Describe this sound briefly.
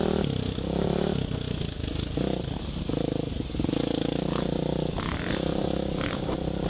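Off-road motorcycle engine under way, its pitch rising and falling again and again as the throttle is opened and closed, with scattered knocks and clatter from the bike over rough ground.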